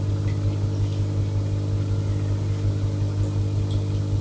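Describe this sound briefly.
AEG Öko-Lavamat 88840 front-loading washing machine taking in water for a rinse: water splashes and drips onto the laundry in the drum over a steady low machine hum.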